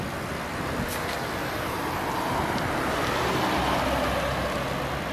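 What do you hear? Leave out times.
Road traffic beside a moving bicycle: steady road noise.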